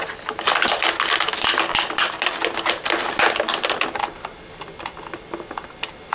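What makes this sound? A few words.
plastic packaging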